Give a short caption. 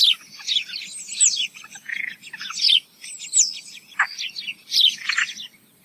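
Small bird chirping and tweeting: a rapid, irregular run of short high chirps and quick downward-sweeping whistles.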